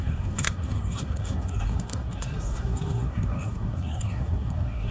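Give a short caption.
Opossum chewing crunchy food.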